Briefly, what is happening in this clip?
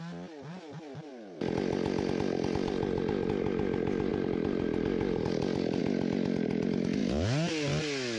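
Stihl MS 661 chainsaw, a large two-stroke professional saw.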